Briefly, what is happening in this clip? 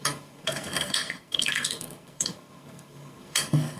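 Thick strawberry drinking yogurt poured from a ladle into glass tumblers, coming in short, irregular splashes and drips, with a few light clinks of the ladle against glass.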